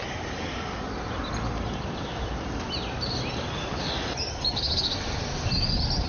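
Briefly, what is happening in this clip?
Small songbirds chirping and singing over a steady outdoor background noise.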